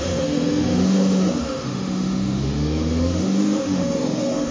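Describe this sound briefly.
Four-wheel-drive engines pushing through deep mud holes. A steady low engine note gives way to repeated revving that rises and falls with the throttle.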